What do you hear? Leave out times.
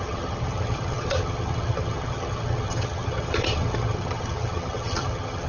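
Light clicks and taps of a glass French press being put back together, as its metal mesh plunger and plastic lid knock against the glass beaker.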